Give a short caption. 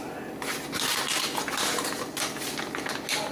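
Foil-lined paper hot dog wrapper crinkling and rustling as it is handled, in irregular bursts.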